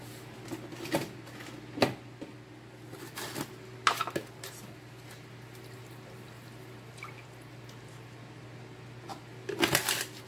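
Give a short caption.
Rice and water being stirred in an aluminium pot: scattered clicks, taps and small wet sounds.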